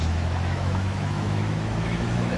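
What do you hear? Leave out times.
A motor vehicle's engine running close by: a low, steady hum that steps up and down in pitch a few times. People are talking over the street noise.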